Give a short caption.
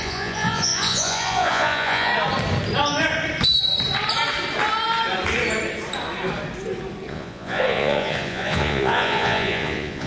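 Basketball being dribbled and bounced on a gym floor while players and spectators call out over one another, echoing in a large hall.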